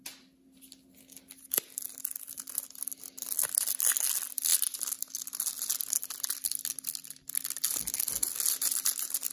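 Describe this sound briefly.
Trading-card pack wrapper crinkling and tearing as hands rip it open.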